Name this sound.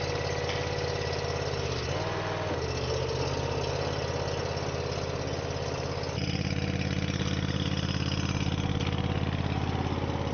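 engine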